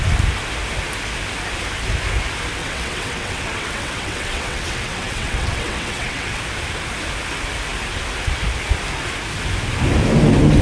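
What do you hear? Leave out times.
Steady rain hissing down on a wet pier through a thunderstorm.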